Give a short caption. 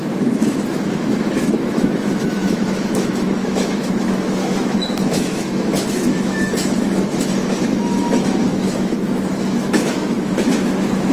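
Express passenger train running, heard from an open coach door: a steady rumble of wheels on the track, with frequent sharp clicks and clatter as the wheels pass over rail joints.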